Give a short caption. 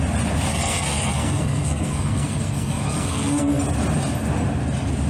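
Freight train cars rolling past: a steady low rumble of wheels on rail, with a few faint clicks.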